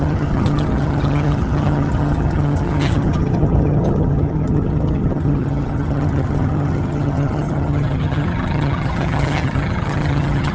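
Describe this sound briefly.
A fishing boat's engine and longline hauler run steadily while the groundline is hauled aboard: a low drone with a steady hum, and now and then a brief sharp click.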